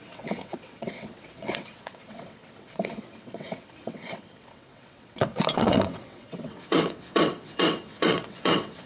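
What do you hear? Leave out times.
Hammer blows on the cast-iron governor of an old oilfield engine, knocking the shaft assembly loose: one heavy cluster of knocks.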